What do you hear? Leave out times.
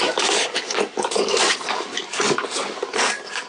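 Rustling, crinkling and light clicks of a cardboard beauty box and its packaging being unpacked by hand, with small items knocked and set down.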